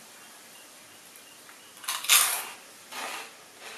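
Large dry peanut-butter cereal puffs crunched between the teeth: one loud crunch about two seconds in, then two softer crunches as they are chewed.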